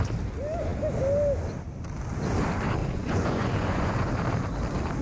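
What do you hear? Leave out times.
Wind rushing over the microphone during a descent under an open parachute canopy, a loud, steady buffeting.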